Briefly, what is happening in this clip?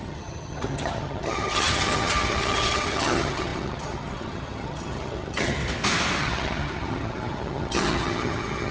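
Pallet-handling line machinery running: a powered roller conveyor moving a pallet of stacked corrugated board, with a low hum, a whine and clanking knocks.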